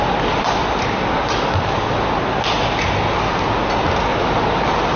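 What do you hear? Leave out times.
Badminton rackets striking a shuttlecock during a rally.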